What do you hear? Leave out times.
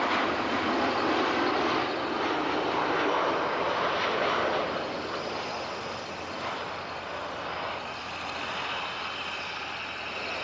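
Airbus A321 airliner's twin jet engines on final approach with the landing gear down.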